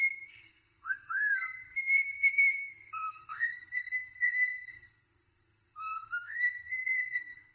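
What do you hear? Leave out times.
Cockatiel whistling a repeated tune.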